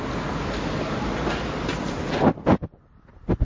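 A steady rush of noise, then two sharp knocks a quarter-second apart about two seconds in from the phone being handled.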